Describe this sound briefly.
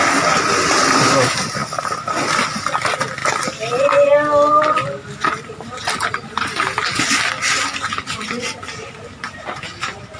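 Indistinct voices of people talking in short spells, with scattered knocks and rustles from potted fruit plants in grow bags being handled and loaded.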